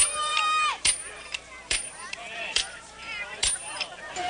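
Double jacking: a sledgehammer striking a hand-held steel drill into rock, five sharp ringing metallic strikes in a steady rhythm a little under a second apart. Voices call out between the strikes.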